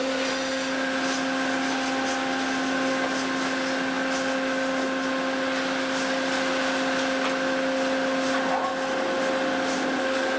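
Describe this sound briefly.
Steady drone of fish-processing machinery on a factory ship's processing deck: a constant mechanical hum of several held tones over a noisy rush, with a few knocks.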